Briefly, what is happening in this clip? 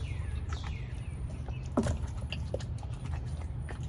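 A young pit bull chewing and gnawing a whole raw chicken, with scattered sharp cracks and crunches as it bites through the carcass.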